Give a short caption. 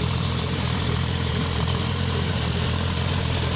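Ford farm tractor engine running steadily while it pulls a small square baler, with the baler's mechanical clatter over the engine; the sound grows gradually louder as the machines come closer.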